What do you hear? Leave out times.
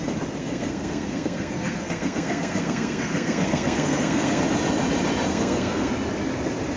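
BNSF mixed freight train's boxcars and tank cars rolling past steadily: continuous noise of steel wheels on rail, with rapid clicks as the wheels cross rail joints.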